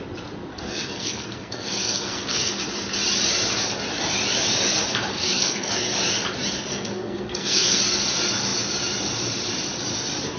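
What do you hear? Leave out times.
Toy remote-control car's small electric motor whirring as it drives and drifts across the floor, with the tyres scrubbing; the sound swells and fades in several bursts as the throttle is worked.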